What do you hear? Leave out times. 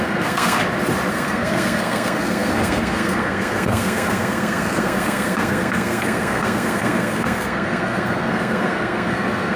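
Kitchen sounds over a steady background hum.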